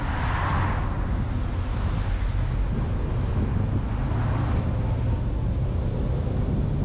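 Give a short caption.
Steady low rumble of a car driving, with wind noise on the microphone, and two oncoming cars whooshing past.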